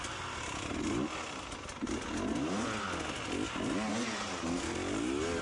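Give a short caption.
Enduro dirt bike engines revving up and down over and over.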